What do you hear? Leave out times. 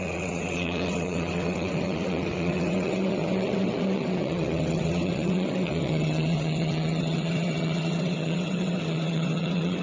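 Diesel engines of a crawler bulldozer and a Cat hydraulic excavator running, the engine note dipping and rising now and then as the machines work. A steady high whine sounds with them.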